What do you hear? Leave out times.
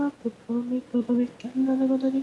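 A woman's voice singing wordless, hum-like notes with no instruments: a string of short and held notes at much the same pitch, separated by brief gaps.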